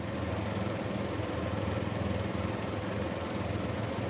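Heavy-haul MAN truck's diesel engine running steadily as it pulls a low-loader trailer carrying a 100-ton excavator, a low hum that grows a little louder in the first second.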